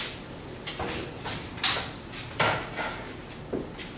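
Oven door, oven rack and baking pans being handled: five or six separate knocks and clanks, the loudest about two and two and a half seconds in.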